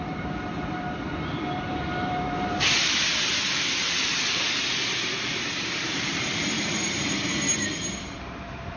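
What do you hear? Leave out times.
Regional passenger trains in a station: a steady low hum of train machinery.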